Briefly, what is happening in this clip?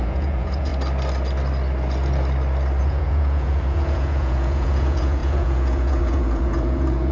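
Bobcat S175 skid-steer loader's Kubota four-cylinder diesel engine running.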